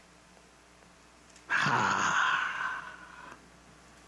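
A man's long sigh: one breathy exhale that starts suddenly a little under halfway in and fades out over about two seconds.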